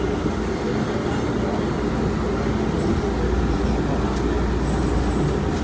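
MBTA Green Line light rail train running through the subway tunnel, heard from inside the car: a steady low rumble of wheels on rail and traction motors.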